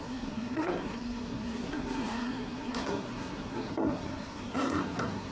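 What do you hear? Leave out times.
Split firewood knocking as the pieces are set down and stacked on a metal smoker's wire grate.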